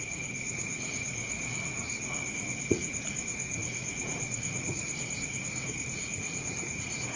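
Steady high-pitched trilling of crickets, with a single soft tap about two and a half seconds in.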